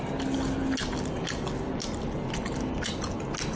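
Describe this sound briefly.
A person chewing a mouthful of food close to a microphone.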